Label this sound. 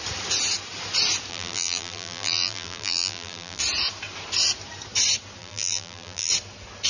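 spray can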